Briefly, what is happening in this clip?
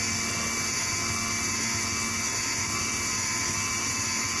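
Geared DC motor driving the robot's lead screw, running steadily with an even whir and hum as it slowly lifts the skewered steak platform.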